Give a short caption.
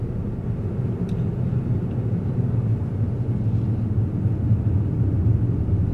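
Car engine and road rumble heard from inside the cabin as the car rolls slowly, a steady low rumble that grows slightly louder.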